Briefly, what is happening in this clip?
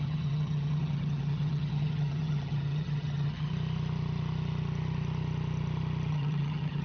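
Yamaha XSR900's inline three-cylinder engine through an aftermarket Zard exhaust.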